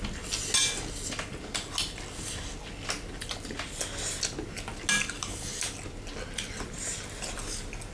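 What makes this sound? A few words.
cutlery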